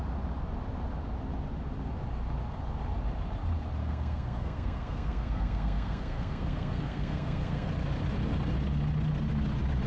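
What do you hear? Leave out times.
Road traffic in a city street: a steady rumble.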